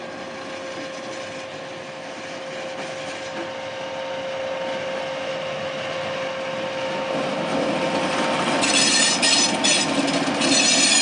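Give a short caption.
Ludmilla diesel locomotive running light past, its V16 diesel engine running with a steady whine.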